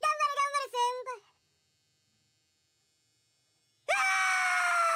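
A man's rapid, high-pitched laughter for about two seconds, then silence. A loud, sustained high scream starts near the end, sliding slightly down in pitch and cut off abruptly.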